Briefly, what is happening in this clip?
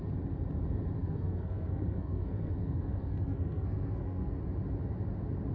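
Steady low road and engine rumble of a moving car, heard from inside the car.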